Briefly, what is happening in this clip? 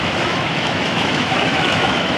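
Small sea waves washing and lapping around rocks in shallow water, a steady rush with a few brief splashes.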